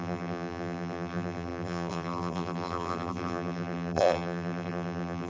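Thin water-chestnut-flour and tapioca batter poured from a stainless steel bowl into a pot of brown sugar syrup, a soft steady pouring. About three and a half seconds in comes a single sharp metallic clink with a brief ring, from the steel bowl.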